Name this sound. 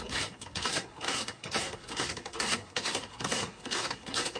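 ratchet wrench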